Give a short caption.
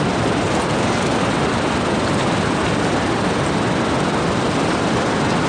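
Small sea waves washing up and breaking on a sandy beach: a steady rushing of surf with no distinct crashes.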